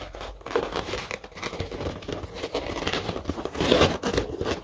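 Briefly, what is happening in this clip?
Stiff leather bag panel rustling and crinkling as it is handled and gathered, with a leather drawstring being pulled through its punched holes; irregular, with louder crackles now and then.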